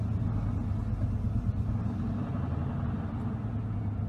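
GM 5.7-litre TBI small-block V8 idling steadily at about 1,150 rpm just after starting, at a fast idle with warm-up enrichment still active.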